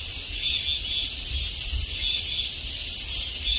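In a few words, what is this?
insect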